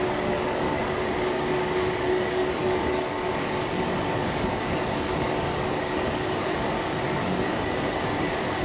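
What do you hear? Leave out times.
Chemical plant machinery running: a loud, steady drone with a few constant hum tones over it.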